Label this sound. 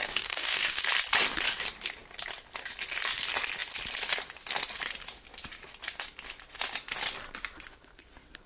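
foil wrapper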